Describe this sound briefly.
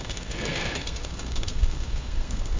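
Typing on a computer keyboard: a run of quick, uneven key clicks.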